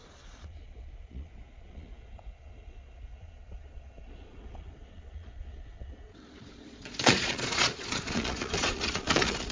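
Rusted-through galvanized steel flue vent pipe crackling and crumbling as pieces are broken off by hand; the corroded metal is falling apart. The crackling starts suddenly about six and a half seconds in, after a stretch of faint low rumble.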